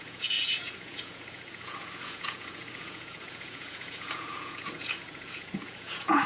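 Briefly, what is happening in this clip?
Microfiber cloth rubbing fine polishing compound over the glossy painted plastic of a scale model car body: a faint, soft scrubbing with small clicks from the handled plastic.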